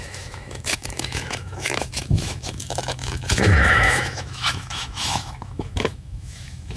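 Cardboard pot pie box and its wrapping being handled and pulled open, with scattered small clicks and crinkles and louder rustles about three and a half seconds in and near the end.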